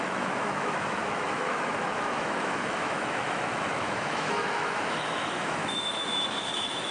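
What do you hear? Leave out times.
Steady road traffic noise, with a few brief vehicle horn toots.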